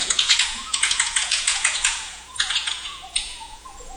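Typing on a computer keyboard: a quick run of keystrokes, with a short pause a little past halfway and lighter keystrokes after it.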